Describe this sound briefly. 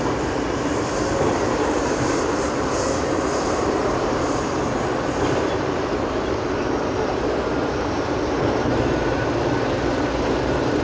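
Claas Axion 810 tractor with a tandem-axle dump trailer driving over dirt: the diesel engine runs and the rig rolls along, a steady mechanical noise.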